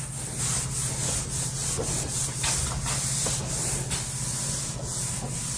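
A cloth wiping a whiteboard clean, a steady run of quick rubbing strokes, after a short knock at the very start.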